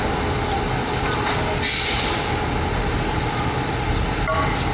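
Heavy truck engine running steadily in a low rumble, with a short hiss about two seconds in and a brief high chirp a couple of seconds later.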